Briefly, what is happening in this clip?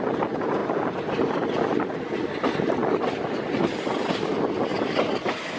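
A moving train running along the track.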